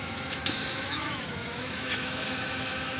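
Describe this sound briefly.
P18 Pro quadcopter's brushless motors and propellers buzzing in flight, the pitch rising and falling as it manoeuvres. A few sharp clicks stand out.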